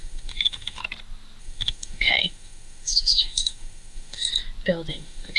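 Typing on a computer keyboard: short runs of key clicks, with a soft, low voice murmuring in the second half.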